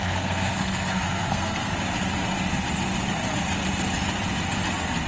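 Rice combine harvester running steadily in the paddy, its engine and machinery giving a low, even hum that fades slightly near the end as it moves off.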